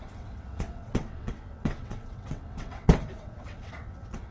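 Boxing gloves hitting a hanging Everlast heavy bag in an uneven string of punches, about eight or nine hits, the hardest at the start and about three seconds in.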